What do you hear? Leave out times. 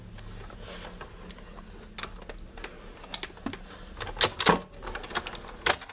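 Sizzix die-cutting machine pressing a sandwich of cutting plates and a thin die through its rollers: a faint steady grinding with scattered clicks and creaks.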